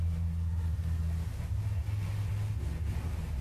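A loud, steady low-pitched drone like a running engine or motor. Its higher part drops out a little under one and a half seconds in, while the deepest part carries on.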